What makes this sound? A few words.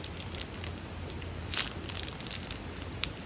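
plastic bag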